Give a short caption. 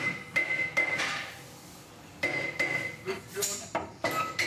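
Sharp metal-on-metal knocks and clanks as the rusty lower mounting bolt of a rear shock absorber is worked free and driven out of the shock's eye. Several of the strikes ring with a high metallic note.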